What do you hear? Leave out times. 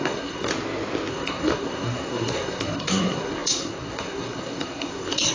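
Small baked-clay pots being snapped apart by hand and crunched between the teeth.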